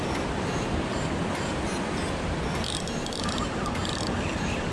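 Steady rush of sea surf breaking against rocks, mixed with wind on the microphone. A short run of light clicks comes about two and a half seconds in.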